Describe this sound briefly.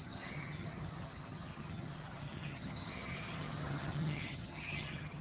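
Female white-eye calling in quick runs of short, high, down-slurred chirps, repeated over and over.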